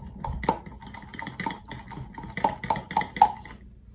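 Long paintbrush stirring glue and water in a plastic Mod Podge jar, its handle clicking and knocking quickly and irregularly against the jar's sides. The stirring stops a little before the end.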